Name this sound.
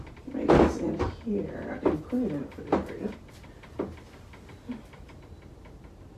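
pantry door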